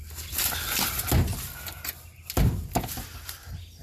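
A few dull thumps with lighter knocks: two deeper thumps a little over a second apart, each near a sharper knock.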